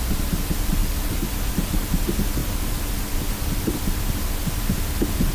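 Computer keyboard typing: a run of irregular, dull keystroke thuds, a few per second, over a steady low electrical hum.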